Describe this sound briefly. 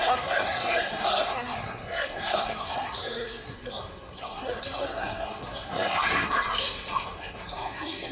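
Basketball game in a gym: a ball bouncing on the hardwood court amid voices of players and spectators calling out, echoing in the large hall.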